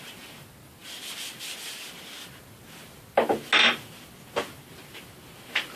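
Cloth rag rubbing over a wooden hammer handle, with a short clatter of knocks about three seconds in and a few lighter clicks after.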